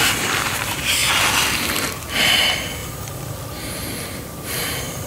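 A man breathing close to the microphone: four short, faint, hissy breaths through the nose spread over a few seconds.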